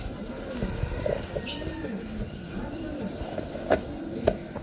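Domestic pigeons cooing, a steady run of low coos that rise and fall in pitch. A couple of light knocks sound about three and a half seconds in as the plastic drinker is handled.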